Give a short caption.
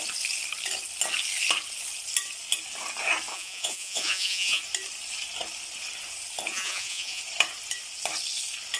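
Chopped onion, carrot and potato sizzling in hot oil and ghee in a metal pressure cooker.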